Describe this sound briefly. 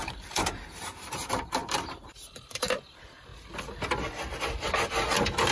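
Scattered plastic clicks, knocks and rubbing as the interior dash trim of a Chevrolet pickup is handled and worked loose, with a few duller thumps.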